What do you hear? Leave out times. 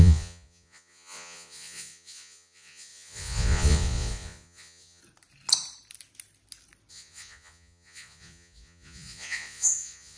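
Lovebirds cracking and chewing seeds: scattered small clicks and crunches.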